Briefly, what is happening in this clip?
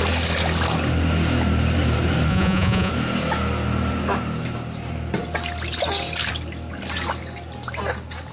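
Water splashing and sloshing in a stainless-steel basin as a whole plucked chicken is rubbed and rinsed by hand, in irregular splashes.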